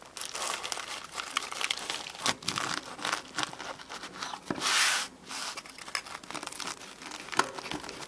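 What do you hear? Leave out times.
Crisp, flaky paratha crackling and crunching as it is cut and pulled apart.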